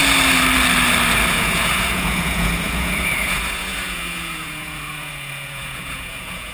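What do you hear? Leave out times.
Sport motorcycle engine pulling away and accelerating, its pitch rising and falling several times as the rider works the throttle, with steady wind rush on the microphone.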